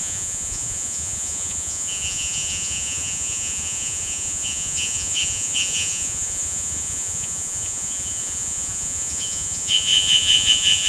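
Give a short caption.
Steady high-pitched insect chorus.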